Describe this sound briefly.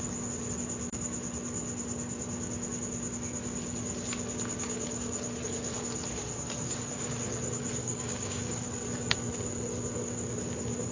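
Steady, high-pitched trilling of an outdoor insect chorus, with a couple of faint ticks.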